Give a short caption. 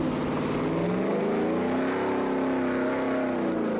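V8 engine of a Ford F-150 Raptor being revved hard as the truck is driven through mud, its exhaust note rising and falling in pitch several times.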